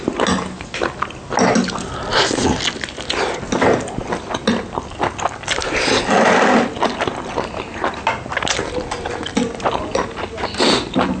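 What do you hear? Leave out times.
Close-miked eating of roasted duck and noodle soup: biting and chewing, with scattered sharp clicks of a fork in a glass bowl.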